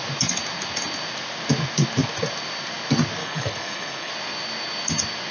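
Computer keyboard keys typed irregularly in small clusters of clicks. A faint steady hiss and a thin high whine run underneath.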